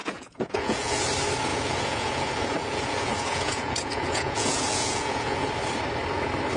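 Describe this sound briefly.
Metal lathe running steadily, spinning a motorcycle cylinder block in its chuck while the cylinder bore is machined.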